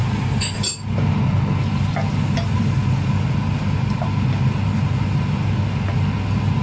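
Spoon scraping and clinking against a stainless steel wok while stirring chicken in soy sauce. There is one sharp clink about half a second in and scattered small taps after it, over a steady low hum.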